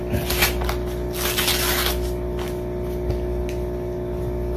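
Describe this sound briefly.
A paper envelope being opened and its contents handled by hand: scattered clicks and crackly paper rustles.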